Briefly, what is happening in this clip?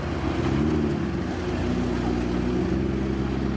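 McLaren twin-turbo V8 supercar engine running at low revs in slow street traffic, its pitch rising and falling a couple of times as it is revved.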